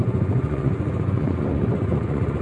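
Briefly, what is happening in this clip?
Steady engine and wind noise of a motorcycle being ridden at road speed, heard from the seat as a constant low rushing.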